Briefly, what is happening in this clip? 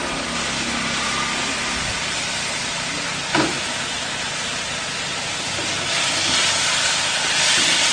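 Chicken masala sizzling in a large black iron wok, with a steel ladle scraping and knocking against the pan.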